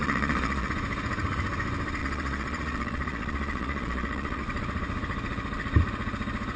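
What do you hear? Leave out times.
Suzuki DR650's single-cylinder engine running as the bike rolls slowly, heard from the bike itself.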